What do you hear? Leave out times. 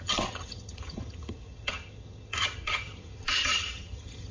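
Metal spoon scraping and clinking against a stainless steel bowl, stirring chunks of lamb into a wet yogurt-and-spice marinade in irregular strokes.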